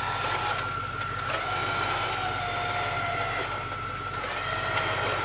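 Electric winch motor whining steadily as it pulls on a taut cable, with a vehicle engine running low underneath.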